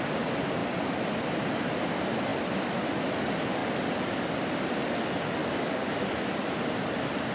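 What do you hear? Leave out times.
Muddy floodwater spilling over an overflowing dam's spillway and rushing down a rocky channel in a loud, steady torrent.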